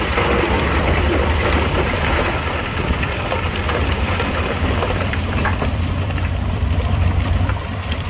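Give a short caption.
Heavy diesel earthmoving machinery running steadily.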